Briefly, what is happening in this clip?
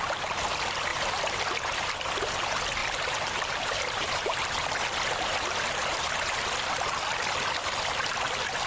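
Steady rushing noise like a flowing stream, running evenly without breaks or changes.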